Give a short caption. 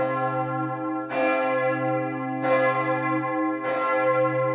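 Bell 1.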